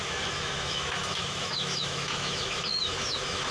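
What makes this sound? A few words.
bird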